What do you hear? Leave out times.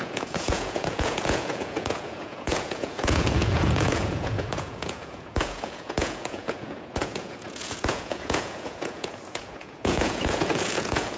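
Many fireworks and firecrackers going off at once: a dense, continuous stream of sharp bangs and crackles.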